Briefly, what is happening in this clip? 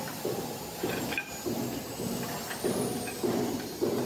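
Woodworking sounds from building wooden stairs: irregular knocks and clatter of wood being handled and worked.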